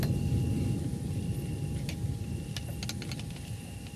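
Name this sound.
thunderstorm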